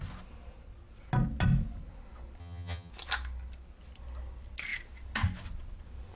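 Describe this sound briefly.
Raw eggs being cracked and opened over a glass baking dish: a string of sharp eggshell cracks and crunches at irregular intervals, with clicks of shell and fingers against the dish.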